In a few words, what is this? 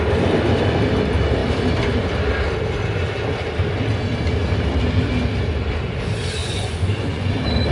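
train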